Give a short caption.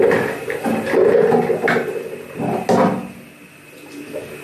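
Objects clinking and knocking against a ceramic bathroom washbasin in irregular bursts.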